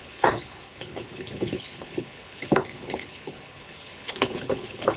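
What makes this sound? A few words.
stones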